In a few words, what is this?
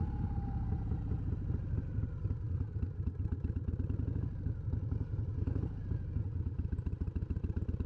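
motorcycle engine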